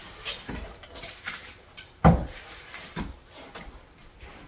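Steam iron knocking on a glass tabletop as it is pressed and moved over a canvas: one sharp knock about two seconds in, with softer bumps and clicks between.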